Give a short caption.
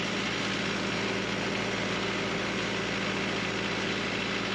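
Diesel engine of a New Holland compact track loader idling steadily.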